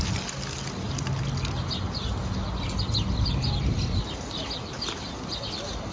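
Flock of feral pigeons taking flight, a loud flurry of flapping wings right at the start that thins to occasional flaps. From about one and a half seconds in, many short, high, falling bird chirps repeat.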